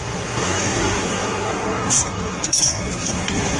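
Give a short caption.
Metal clinks and taps as a motorcycle front disc-brake caliper and its bolts are handled and fitted back over the brake disc.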